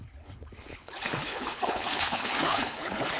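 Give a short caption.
Pool water splashing and sloshing as a jaguar and a lion wade and scuffle in the shallows.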